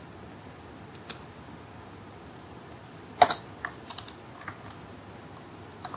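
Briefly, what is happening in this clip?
Scattered clicks of computer keyboard keys and a mouse, about eight or nine in all.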